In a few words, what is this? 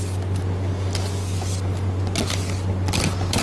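whisk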